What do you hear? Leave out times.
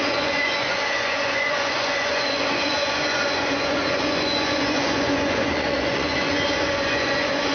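Intermodal freight train of trailers on flatcars rolling past at close range: a steady rumble and rattle of wheels on rail, with thin steady squealing tones from the wheels on the curved track.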